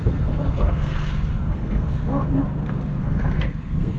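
Wind buffeting the microphone on an open fishing boat, a steady low rumble, with a short voice about two seconds in.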